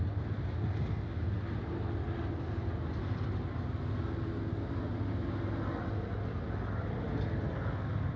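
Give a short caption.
Steady low drone of a tuna purse seiner's engine, mixed with wind and sea noise.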